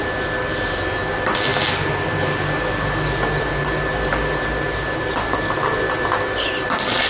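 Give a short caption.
Homemade arc welder striking on steel square tubing.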